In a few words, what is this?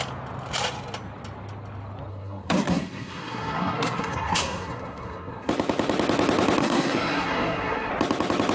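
machine gun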